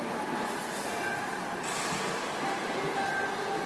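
Steady background noise of a large gym hall: a constant, even rumble with no distinct events.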